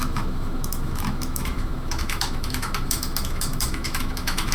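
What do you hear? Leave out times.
Typing on a computer keyboard: irregular key clicks.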